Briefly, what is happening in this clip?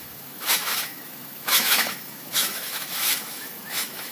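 Backyard spring trampoline being bounced on by a jumper.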